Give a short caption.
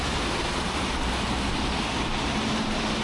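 Street traffic noise swelling as a heavy road vehicle draws close.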